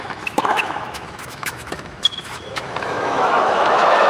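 Tennis rally on a hard court: sharp knocks of the ball being struck and bouncing, with a couple of short shoe squeaks, then crowd noise swelling over the last second or so as a player sprints in for a drop shot.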